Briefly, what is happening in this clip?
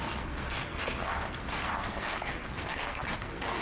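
Hand kneading and stirring a damp, crumbly bait mix inside a plastic bag.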